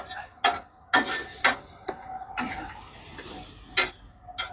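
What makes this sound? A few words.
spatula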